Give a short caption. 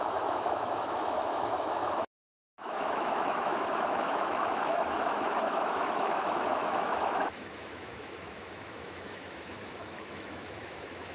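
Mountain stream water rushing and splashing over rocks close by, a loud steady rush.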